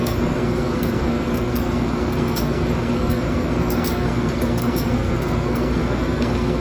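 Steady machine hum with two low steady tones, as from an air-conditioning unit running, with faint scattered light ticks over it.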